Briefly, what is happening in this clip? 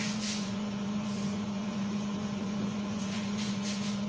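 A steady low hum, with a few faint, brief scrapes of a cloth wiping and a marker drawing on a whiteboard.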